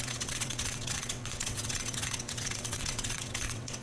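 Fast typing on a computer keyboard, a rapid run of clicking keystrokes with brief pauses, recorded through the Rakk Guinna gaming headset's microphone, which picks up a lot of this unwanted noise. A steady low hum runs underneath.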